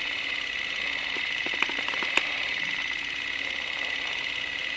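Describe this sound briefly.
A steady machine-like hum carrying a high whine.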